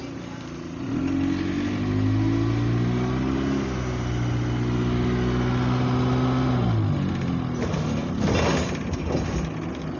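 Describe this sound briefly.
A bus's diesel engine heard from inside the rear of the saloon, revving up as it pulls away, with a faint high whistle rising with it that the uploader puts down to a turbo air leak.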